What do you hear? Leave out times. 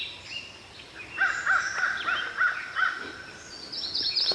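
Several wild birds singing in the early morning.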